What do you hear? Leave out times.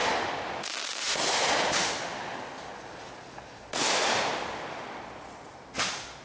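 Backyard aerial fireworks going off.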